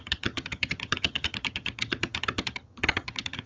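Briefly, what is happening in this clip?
Fast typing on a Cyberboard custom mechanical keyboard with lubed Holy Panda tactile switches, an aluminium plate and GMK Laser keycaps: a dense stream of keystrokes in runs broken by brief pauses.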